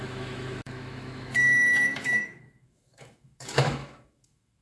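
Microwave oven running with a steady low hum. About one and a half seconds in it gives a long beep and a short one as it stops, and the hum dies away. Near the end comes a sharp clunk, the loudest sound, as the door is unlatched.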